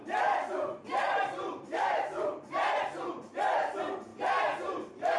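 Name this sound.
crowd chanting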